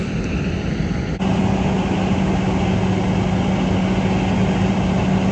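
Fire engine running steadily with a constant hum while its pump feeds the attached hose line; the sound grows louder and steadier about one and a half seconds in.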